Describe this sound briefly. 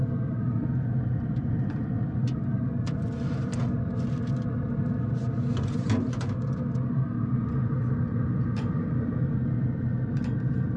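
A steady machine hum runs throughout.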